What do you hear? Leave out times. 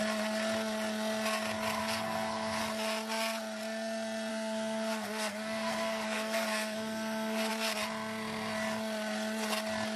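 Immersion stick blender running in a pot, puréeing cooked tangerines in syrup: a steady motor whine with the churn of the thick mixture.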